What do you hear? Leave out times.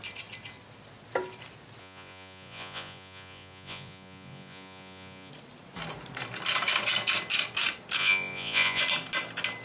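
Ratchet wrench clicking in quick runs while the exhaust header flange nuts are run down on the cylinder's exhaust port, with scattered light metal tool clinks in between.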